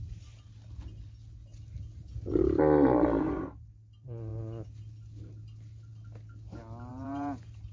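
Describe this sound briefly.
Cattle mooing.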